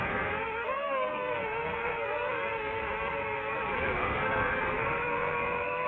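DJI FPV drone's motors and propellers whining steadily in flight, the pitch wavering up and down as the throttle changes.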